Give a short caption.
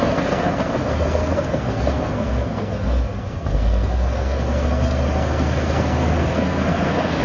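Heavy diesel earthmoving machinery at work: bulldozer and dump truck engines running with a deep, continuous rumble, their pitch rising and falling a couple of times as they work.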